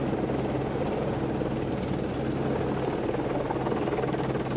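Helicopter engine and rotor running steadily on the ground before takeoff, heard from inside the cabin with the door open: a constant hum and rush with a thin high whine over it.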